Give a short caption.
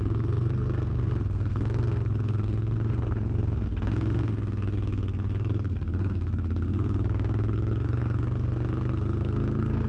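Can-Am Outlander 1000R ATV's V-twin engine running at low, varying throttle, its pitch rising and falling gently as it tows a loaded sled through snow. Scattered knocks and rattles come through over the bumps.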